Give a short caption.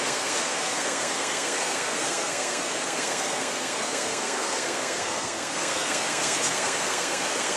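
Steady rushing of water, an even hiss, with a few faint clicks.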